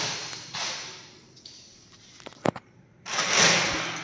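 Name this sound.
plastic bag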